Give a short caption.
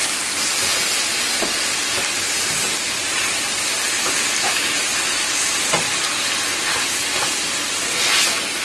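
Flaked salted cod with onions and sweet peppers sizzling in oil in a pan.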